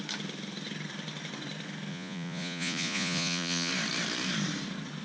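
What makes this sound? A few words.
hedge trimmer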